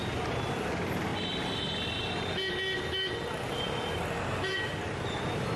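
Street traffic noise with vehicle horns honking several times, the loudest blasts coming a little under halfway through and again later.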